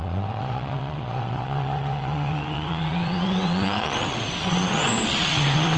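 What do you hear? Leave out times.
Turbocharged diesel drag truck launching and accelerating hard.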